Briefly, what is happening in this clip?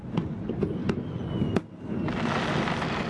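Aerial firework shells bursting in quick succession: a string of sharp bangs over a constant low rumble of booms.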